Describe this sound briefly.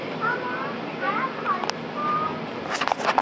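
Steady hum inside a C-Train light-rail car standing at a station, with passengers' voices in the background.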